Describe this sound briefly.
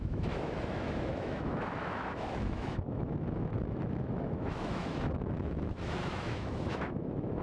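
Wind buffeting a camera's microphone during a parachute descent under an open canopy.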